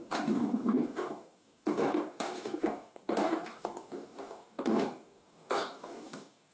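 Hands handling a home inverter unit and its battery cables: an irregular string of short rubs, taps and knocks, with one sharp knock about four and a half seconds in.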